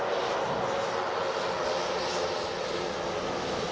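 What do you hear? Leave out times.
Single-engine Pilatus PC-12 turboprop running steadily as it taxis on the runway after landing.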